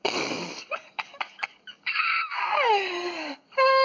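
Loud vocal noises close to the microphone: a short blown, breathy burst, then a long wail that falls steeply in pitch and, near the end, a held high whine that breaks into wavering cries.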